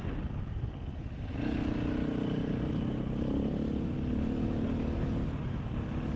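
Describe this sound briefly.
Dirt bike engine running under constantly changing throttle, its pitch rising and falling.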